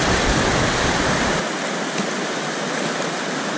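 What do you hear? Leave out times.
Whitewater rapids rushing steadily around a kayak, heard close up from the boat.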